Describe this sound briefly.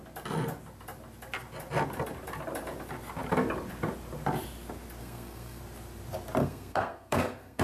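Claw hammer driving small nails into a wooden chair frame.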